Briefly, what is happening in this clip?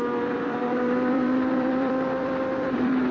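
Suzuki GSX-R1000 sportbike's inline-four engine running at speed under steady throttle, its note holding nearly one pitch.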